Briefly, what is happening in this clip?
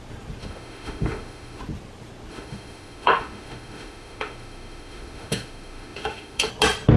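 Sharp metal clinks and taps of a hex key turning the screws of a hub motor's cover plate as it is refitted. The taps are scattered.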